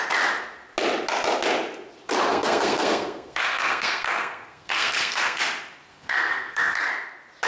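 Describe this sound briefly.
Hand-clapping in short rhythmic phrases, one person clapping a pattern and a group clapping it back in turn, a dozen or so phrases. Each clap rings briefly in the hard-walled room.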